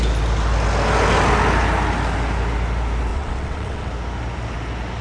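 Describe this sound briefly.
Road traffic of heavy diesel trucks and motorcycles passing close by: a steady low engine drone with tyre and road noise, several pass-bys swelling and fading away.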